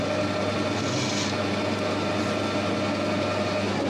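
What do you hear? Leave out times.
Gear-head metal lathe running with a steady gearbox hum and whine while a steel bar is turned, with brief hissing patches of cutting.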